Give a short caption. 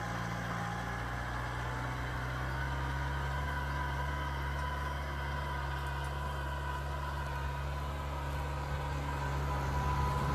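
New Holland TD90D tractor's diesel engine working steadily under load as it pulls a plough through the soil, with a steady whine over the engine note.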